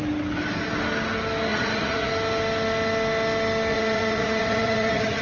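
Automatic horizontal hydraulic paper baler and its feed conveyor running: a steady machine noise with several steady whining tones, a little louder from about half a second in.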